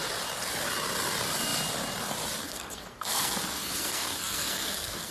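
Hand pallet stretch film being pulled off the roll in a handheld dispenser as it wraps a pallet, a steady hiss with a brief break just under three seconds in.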